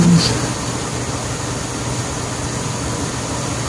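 A man humming one low, steady note that stops about half a second in, followed by faint room tone.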